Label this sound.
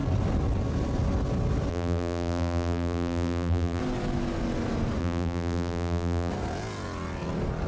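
motorcycle engine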